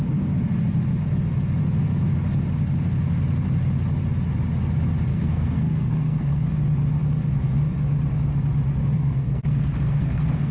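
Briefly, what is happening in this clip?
A supercharged pro street Chevy Nova's engine heard from inside the cabin, cruising at low speed with a steady, deep drone.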